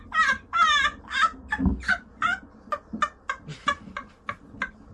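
A man laughing breathlessly in quick high-pitched bursts, about three a second, trailing off and growing fainter, while he lies on the ground after a fall.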